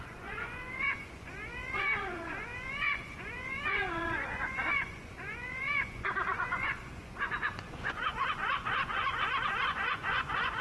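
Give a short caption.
Gull calling: a run of short cries that bend up and down in pitch.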